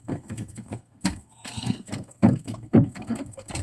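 Golf-ball-sized hail hammering the metal of a pickup truck and camper, heard from inside the cab as irregular hard knocks, some much louder than others.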